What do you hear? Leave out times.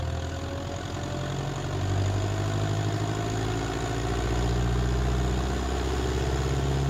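Turbocharged Ursus C-360 tractor's four-cylinder diesel engine running under load on a roller dynamometer.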